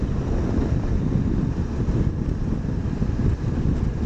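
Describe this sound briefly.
Wind rushing over the microphone of a moving motorcycle, with the engine running underneath.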